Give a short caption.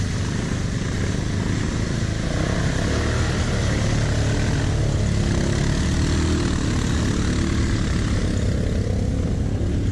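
Quad (ATV) engine running close up as the quad is ridden along a muddy trail, its engine speed rising and falling with the throttle.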